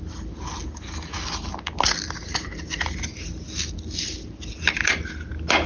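Small hard plastic case being handled: soft rustling and scraping as sequins are tipped out, with sharp plastic clicks of its lid about two seconds in and a few more near the end.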